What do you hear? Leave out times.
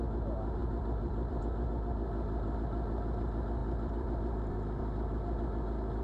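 Suzuki Hayabusa inline-four engine winding down as the motorcycle slows to a stop.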